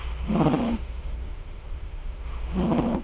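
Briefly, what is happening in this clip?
A Scottish Straight cat snoring in its sleep.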